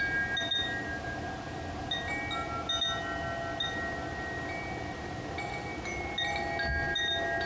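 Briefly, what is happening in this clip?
Koshi chime swinging, its clapper striking the tuned rods inside the wooden tube.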